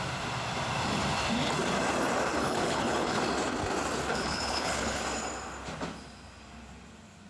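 A JR Shikoku 1000 series diesel railcar passes close by, its wheels running on the rails. The noise builds over the first couple of seconds. A thin, high wheel squeal rides on top for a second or two before the train noise falls away quickly, about six seconds in.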